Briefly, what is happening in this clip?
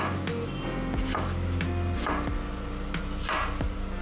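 Kitchen knife slicing a zucchini into rounds on a wooden cutting board.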